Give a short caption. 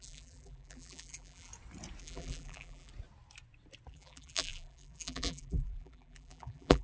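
Car keys jangling, with scattered clicks, rustles and knocks of handling in and around the driver's seat.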